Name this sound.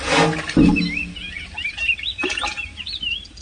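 bird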